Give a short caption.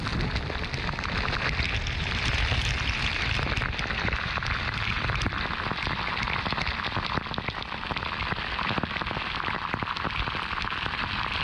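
Steady spattering of water on the car's rear hatch.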